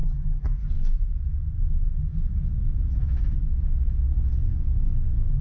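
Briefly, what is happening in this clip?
PESA Swing 122NbT low-floor tram under way, heard from the driver's cab: a steady low rumble of wheels on rails and running gear.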